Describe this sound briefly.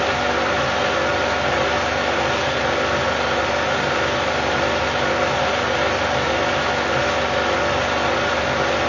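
16mm film projector running: a steady mechanical whir and hum with a fine regular pulsing.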